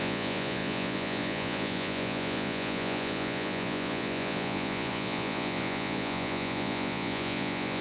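Farm tractor's diesel engine running steadily, heard up close from the tractor's seat.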